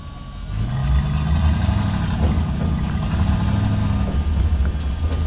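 Truck engine while driving: about half a second in it gets louder and rises in pitch as it accelerates, then runs on steadily.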